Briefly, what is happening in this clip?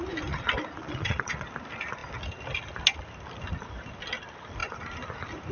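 Old small-wheeled drop-handlebar road bike being ridden over cracked asphalt: irregular clicks and rattles from its drivetrain and frame, with a low wind rumble on the microphone.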